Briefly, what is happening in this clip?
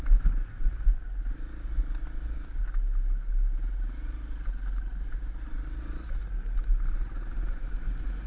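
Small trail motorcycle's engine running at low speed on a rough dirt trail, heard from the handlebars with a heavy low rumble from the jolting ride.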